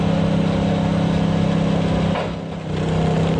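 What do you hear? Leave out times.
DR K34 kinetic log splitter running: its gas engine runs steadily, spinning the belt-driven flywheels. Logs are split at intervals, and the engine note dips briefly at several points.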